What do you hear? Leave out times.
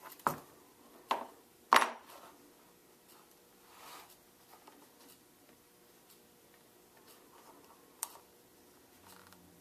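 Small metal leatherworking tools and hardware knocking and clinking on a work table.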